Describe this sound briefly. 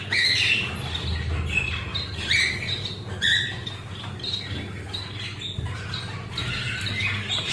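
Cockatiels pecking and nibbling at a boiled egg in a plastic dish, a steady run of small quick clicks and taps, mixed with short bird chirps and calls.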